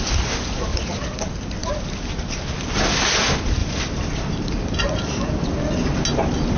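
A cat eating and licking close to the microphone, with scattered small clicks from its mouth, and a short loud rush of noise about two and a half seconds in.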